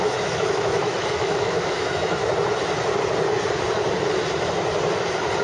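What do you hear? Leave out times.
JR electric multiple-unit train running past at speed.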